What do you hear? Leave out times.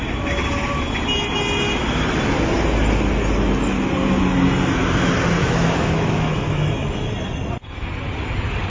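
Busy road traffic: steady engine and road noise of passing vehicles.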